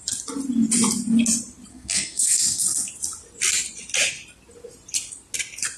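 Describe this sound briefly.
Plastic bag and food wrappers rustling and crinkling in short, irregular bursts, with small clicks and eating sounds.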